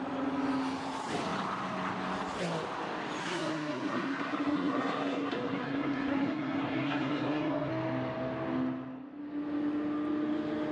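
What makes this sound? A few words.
race car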